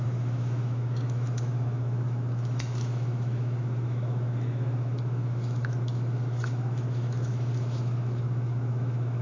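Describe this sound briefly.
Steady low hum throughout, with a few faint scattered clicks from the metal needle holder and forceps handling a suture needle.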